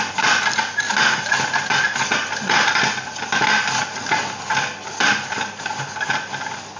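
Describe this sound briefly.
Irregular clicks and knocks of hand-handling a mousetrap car: its plywood wheels, metal DVD-drive chassis and mousetrap are handled while the fishing line is hooked round the peg on the rear axle.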